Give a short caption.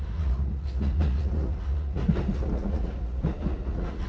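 JR Joban Line commuter train running, heard from inside the car.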